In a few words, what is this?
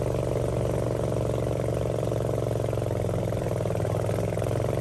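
boat engine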